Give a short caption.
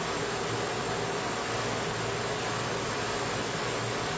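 Industrial brush sanding machine running: abrasive brush heads spinning against wooden workpieces on a conveyor. It makes a loud, steady rushing noise with a faint hum in it.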